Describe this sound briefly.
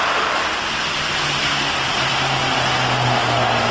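Road traffic in heavy rain: the steady hiss of tyres on a wet road and falling rain.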